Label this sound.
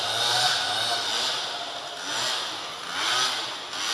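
motorcycle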